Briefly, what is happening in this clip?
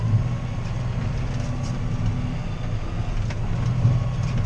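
John Deere 6R tractor's diesel engine running steadily, with a faint whine that slowly rises in pitch and later falls back.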